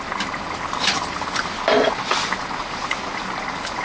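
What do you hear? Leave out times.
Steady hiss of rain on the canvas tipi tent.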